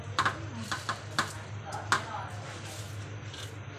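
Soaked rice being tipped and pushed by hand off a steel plate into a pot of boiling water, with a few sharp metal clinks of plate against pot in the first two seconds, over a steady low hum.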